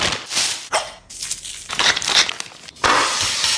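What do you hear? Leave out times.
Cooking sounds cut one after another: knife strokes, knocks and thunks of food and utensils on a wooden cutting board, and metal pans and bowls clinking, with stretches of steady sizzling from pork chops and vegetables frying in a hot pan.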